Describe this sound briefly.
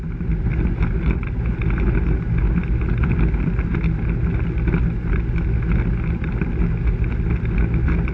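Combine harvester running, heard from inside the cab.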